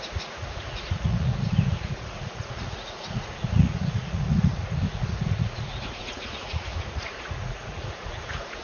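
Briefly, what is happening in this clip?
Dusk ambience on an open savanna wetland: a steady high-pitched drone of insects.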